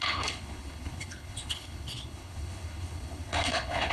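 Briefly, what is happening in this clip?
Short metallic clinks and taps of an adjustable wrench working the nut of a bearing installation tool on its threaded rod, in a few clusters, over a low steady hum. The nut is being run in to press the tapered bearing cup adapter into the heated transmission case.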